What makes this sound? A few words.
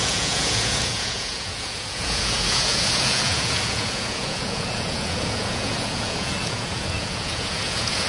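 boat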